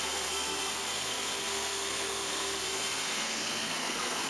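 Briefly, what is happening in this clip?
Hardinge Elite II-8/51 CNC lathe running under power while cutting parts: a loud, steady machine noise with several held whining tones that shift in pitch a few times as the machining changes.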